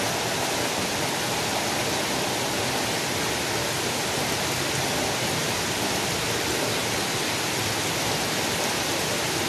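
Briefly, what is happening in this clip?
Steady heavy rain falling on trees, an even hiss with no let-up.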